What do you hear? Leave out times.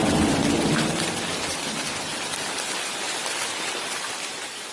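Steady rain falling.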